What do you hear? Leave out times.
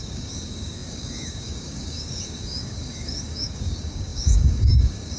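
Outdoor ambience.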